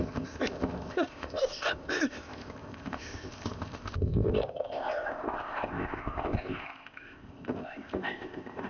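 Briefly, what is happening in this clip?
Water sloshing and splashing against the hull of an outrigger canoe as a swimmer hauls herself back aboard, with short knocks on the hull.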